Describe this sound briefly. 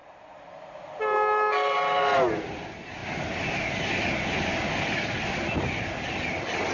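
LNER InterCity 225 express train (Class 91 electric with Mark 4 coaches) sounding a two-note horn as it approaches, the pitch dropping as it draws level.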